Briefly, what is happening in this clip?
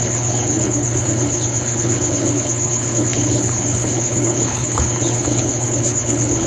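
Crickets trilling steadily and high-pitched.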